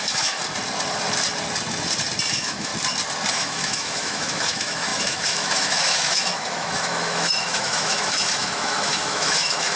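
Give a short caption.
New Holland 8360 tractor running under load, driving a Bomford reach-arm flail hedge cutter.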